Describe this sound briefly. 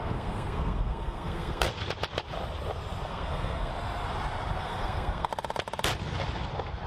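Gunfire on a live-fire range.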